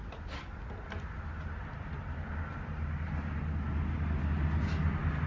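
Low engine hum that grows steadily louder, with a few faint clicks.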